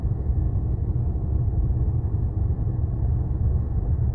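Steady low background rumble with no speech and no distinct events.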